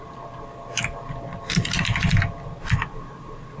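Typing on a computer keyboard: a single keystroke about a second in, then a quick run of keystrokes, and one more shortly before the end.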